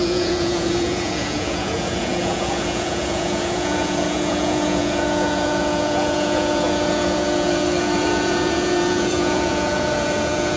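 ALCA 2030-3S CNC router running with a steady spindle whine over the rushing air of its dust extraction. A few fainter higher tones come and go while the gantry moves.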